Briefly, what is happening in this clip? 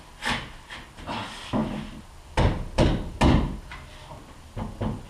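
A run of knocks and thumps from a foam-and-fiberglass camper door and rear wall being handled and pushed.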